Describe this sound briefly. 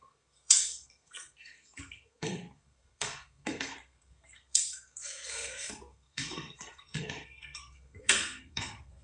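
Eating sounds: irregular wet smacks and clicks of chewing a mouthful of rice and fish curry eaten by hand.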